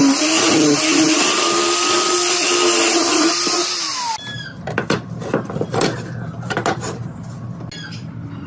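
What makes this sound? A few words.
angle grinder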